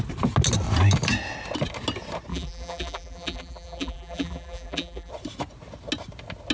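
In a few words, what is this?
ratchet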